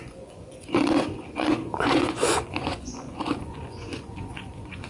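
A crunchy snack being bitten and chewed: a few loud crunches between about one and three seconds in, then quieter chewing.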